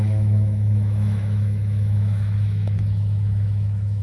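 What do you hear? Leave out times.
Air Tractor AT-502B agricultural plane's turboprop engine at takeoff power, a steady low drone that fades as the aircraft runs away on its takeoff roll.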